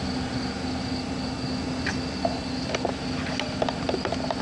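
Outdoor ambience with a steady high insect trill and a low steady hum. A quick run of about six sharp clicks comes between three and a half and four and a half seconds in, the first the loudest.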